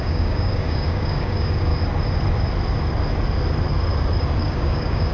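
A cricket's steady high trill, one unbroken pitch, with a low rumble underneath.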